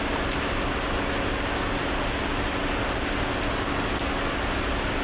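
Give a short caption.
Steady background hiss with a faint low hum, even in level throughout, with a few faint clicks; no distinct rasping strokes stand out.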